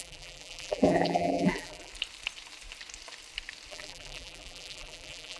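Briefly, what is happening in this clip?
Cauliflower steaks frying in butter on an electric griddle, a faint steady sizzle with scattered crackles.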